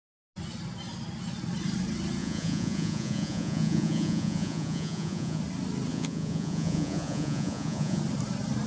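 A steady low engine hum, like a motor vehicle running at a distance, that cuts out to complete silence for about half a second just after the start. There is a single sharp click about six seconds in.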